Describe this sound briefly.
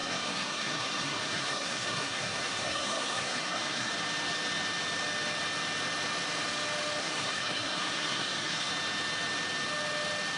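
CNC router's high-speed electric spindle running and boring into the edge of a wooden door. A steady high whine sits over a constant rushing noise, with no break.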